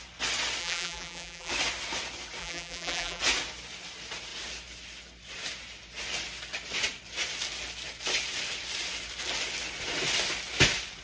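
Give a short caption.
Clothes and other items rustling and crinkling as they are handled and stuffed into a fabric duffel bag.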